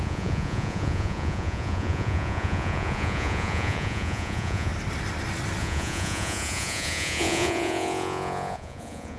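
Cammed LS3 V8 of a C6 Corvette at full throttle at highway speed, heard from inside the car under a heavy rush of wind. Its exhaust note stands out clearly about seven and a half seconds in, and then the sound drops off suddenly a second later.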